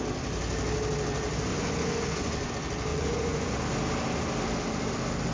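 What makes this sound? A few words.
truck engine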